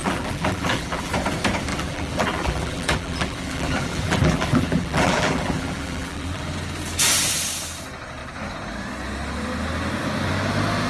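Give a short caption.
Garbage truck with a Labrie Automizer automated side-loading arm at work: the arm tipping carts with clanks and knocks over the diesel engine's running.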